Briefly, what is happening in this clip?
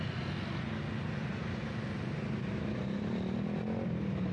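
A steady stream of motorcycles and cars running across a railway level crossing on a wet road.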